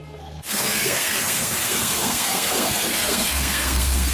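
Darjeeling Himalayan Railway steam locomotive venting steam: a loud, even hiss that cuts in suddenly about half a second in, with a low rumble building underneath near the end.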